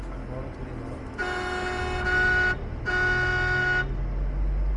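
A vehicle horn sounds twice, two steady single-pitched blasts of about a second each, over the low steady rumble of a moving vehicle.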